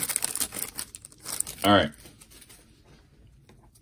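Foil wrapper of a Panini Prizm basketball card hanger pack crinkling as it is torn open and peeled off the cards. It is a dense crackle that thins out after about a second.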